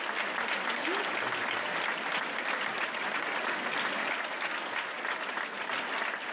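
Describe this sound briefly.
A large theatre audience applauding: dense, steady hand clapping that holds at an even level throughout.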